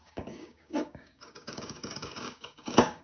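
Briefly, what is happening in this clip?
Dressmaking scissors cutting through folded fabric in a run of irregular snips with fabric rustling between them.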